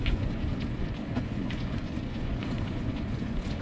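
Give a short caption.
Wind rumbling on the microphone during a bicycle ride, a steady low rumble with no rhythm.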